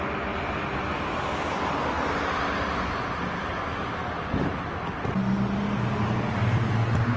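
Road traffic and tyre noise from passing cars. About four and a half seconds in, a Nissan GT-R's twin-turbo V6 comes in at a steady low note, starting to rise near the end.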